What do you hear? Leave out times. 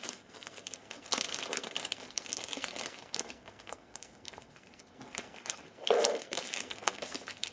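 Clear plastic wrapping being peeled off a drone remote controller and crumpled in the hands: irregular crinkling and rustling.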